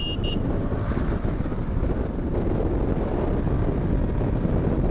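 Wind buffeting the microphone of a KTM 250 Adventure motorcycle riding at road speed, with its single-cylinder engine running underneath. A brief high double beep sounds right at the start.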